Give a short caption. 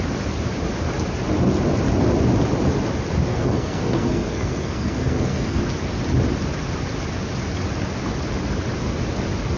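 Steady rain falling through a thunderstorm, with thunder rolling.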